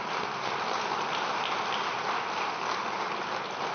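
Audience applauding: a steady patter of many hands clapping, easing off near the end.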